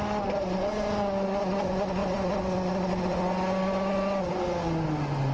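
Vortex RVXX 125 cc two-stroke engine of a KZ2 shifter kart running hard with a steady note, heard onboard; about four seconds in, the revs fall away steadily.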